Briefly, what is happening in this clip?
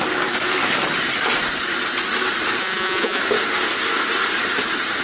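Steady background hiss.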